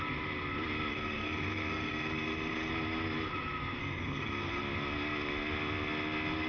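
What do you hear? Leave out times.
Dirt bike engine pulling up a climb.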